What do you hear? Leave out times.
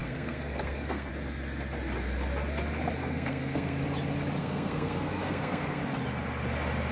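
Caterpillar D7G crawler bulldozer's six-cylinder diesel engine working under load, its pitch rising and falling again and again as the dozer pushes and backs up, with faint squeaky tones above the engine.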